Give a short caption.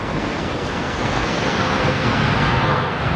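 Airbus A321 jet airliner on final approach.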